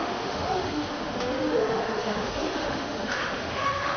Stadtbad Tiergarten, swimming pool on a winter wednesday
Air temperature outside: -3°C, air temperature inside 29°C, water temperature 27°C.
It makes you wanna move...